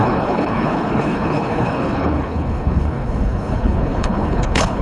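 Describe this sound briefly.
Outdoor city ambience.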